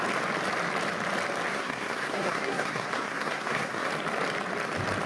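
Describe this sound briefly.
Theatre audience applauding steadily at the close of the show.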